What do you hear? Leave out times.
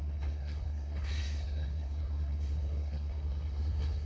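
Diesel locomotive's multi-chime air horn sounds a short blast.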